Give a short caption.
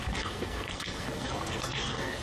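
People chewing and eating food close to the microphone: soft wet mouth smacks and small scattered clicks.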